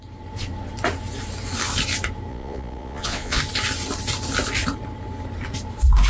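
Rubber kitchen gloves being pulled on over the hands: several rubbing, rustling strokes, over a faint steady hum, with a low thump near the end.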